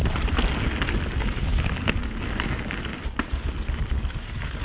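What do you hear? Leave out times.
Wind buffeting the microphone of a mountain bike's action camera as the bike descends a dirt forest trail, with the tyres rumbling over the ground and frequent rattles and knocks from the bike over bumps and roots.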